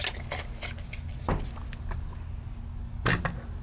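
A metal paintball marker and its barrel being handled on a table: light metallic clicks as the barrel is screwed on, then two sharp knocks, about a second and a half and three seconds in, the second louder, as the markers are set down and moved on a scale.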